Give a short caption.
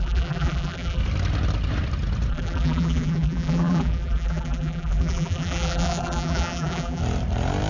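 ATV engine running with a steady low rumble.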